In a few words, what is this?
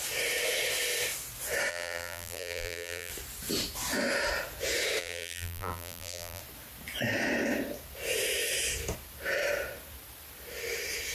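breathing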